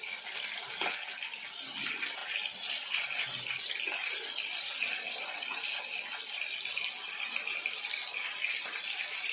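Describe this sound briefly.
Fish steaks deep-frying in hot oil in a wide pan.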